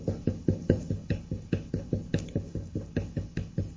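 Rapid, light taps on the board under a layer of iron filings, about six a second in an even rhythm, shaking the filings into line with the magnetic field between two bar magnets.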